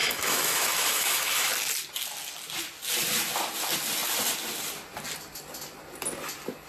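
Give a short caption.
Packaging being handled and crumpled.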